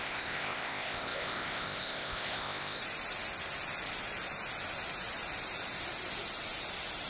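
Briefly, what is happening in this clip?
Steady, even rush of Wulai Waterfall, a tall waterfall pouring down a rock face.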